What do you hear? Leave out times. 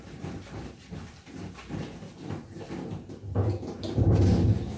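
Water splashing and sloshing in a plastic washtub as a wet cat is scrubbed and moves about.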